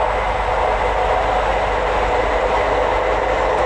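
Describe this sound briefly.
A pair of Class 56 diesel-electric locomotives, with Ruston-Paxman V16 engines, hauling a coal train past.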